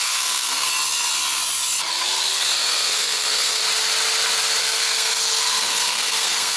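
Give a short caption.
Angle grinder with a cutting disc cutting through a steel profile in one continuous cut.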